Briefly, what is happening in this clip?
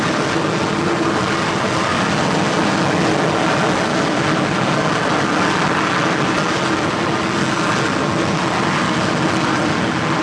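Northrop Grumman X-47B's turbofan jet engine running loud on an aircraft carrier's flight deck, in several spliced clips.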